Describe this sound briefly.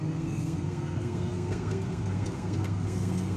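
SDLG wheel loader's diesel engine running under load while digging and lifting soil, its pitch rising and falling several times as the engine revs up and eases off.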